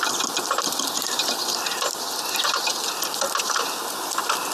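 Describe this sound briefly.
Small birds pecking and hopping on a wooden-branch feeder: many sharp, irregular taps and clicks, with faint chirps among them.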